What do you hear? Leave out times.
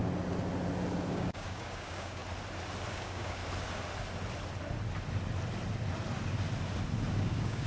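Wind buffeting the microphone over the rush of water from a steamship underway.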